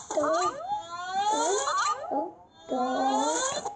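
A high, squeaky voice sliding up and down in three long, drawn-out squeals, the last held on a steadier pitch.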